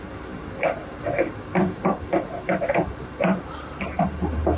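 A string of faint, irregular small clicks as the wire's terminal screw on an electric water heater's new heating element is tightened down.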